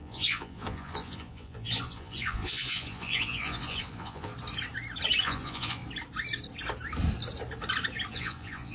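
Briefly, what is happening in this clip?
Budgerigar hen moving about in a nest box with wood-shaving bedding, making bursts of scratchy rustling with budgie squawks and chirps, broken by quieter pauses.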